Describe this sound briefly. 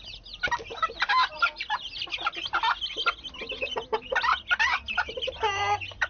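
A hen and her brood of 50-day-old chicks.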